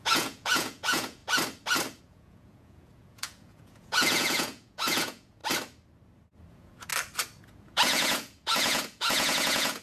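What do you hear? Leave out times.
G&G GR4 G26 airsoft electric blowback rifle firing: a quick run of single shots.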